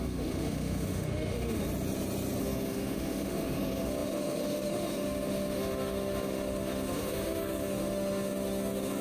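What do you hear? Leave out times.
Pressure washer running, its pump droning under the hiss of the jet spraying water onto stone paving.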